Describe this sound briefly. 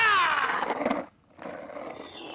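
Skateboard wheels rolling over rough concrete and asphalt, broken many times by sharp clacks and slaps of the board against the ground as tricks are tried.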